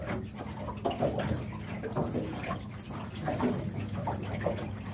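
Water lapping and splashing against the side of a small boat, an irregular, uneven wash.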